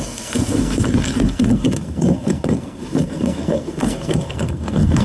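A hand roller pressed and rolled over foil-faced rubber-and-aluminium Dynamat damping sheet on a car door's inner sheet metal, making irregular crinkling, scraping and clicking noises as the mat is mashed into the contours to push out air bubbles.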